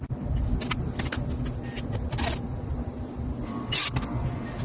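Scattered sharp clicks and knocks, the loudest right at the start and about four seconds in, from hands handling the wiring and plastic cable clips under a boat console.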